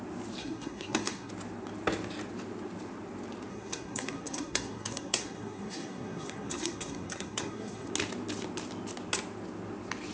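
A deck of tarot cards being shuffled by hand: irregular light clicks and snaps as the cards slide and strike against each other, over a steady low hum.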